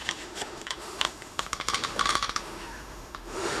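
Light clicks and rubbing of a clear plastic digital-thermometer case being handled, with a quick run of small ticks about two seconds in.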